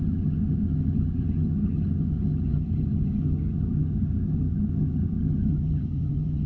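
Sailing yacht's inboard auxiliary engine running steadily in reverse gear, a low even hum. About five and a half seconds in, its tone changes and it gets slightly quieter.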